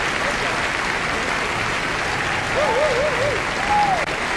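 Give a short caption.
Concert audience applauding, with a few cheering voices; the clapping holds steady.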